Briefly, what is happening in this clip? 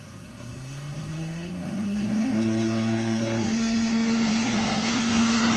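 Ultralight trike's engine and propeller running.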